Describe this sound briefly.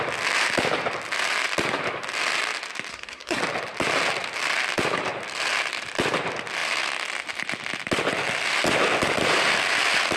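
Fireworks display going off without a break: dense crackling with a steady run of sharp bangs.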